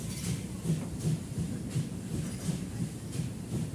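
A train running along the track, heard from aboard the moving locomotive: a steady rumble with the wheels clattering over the rails.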